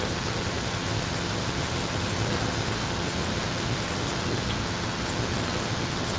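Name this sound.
mains hum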